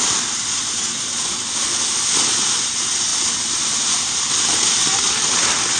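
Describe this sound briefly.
Ground fountain firework spraying sparks with a steady hiss.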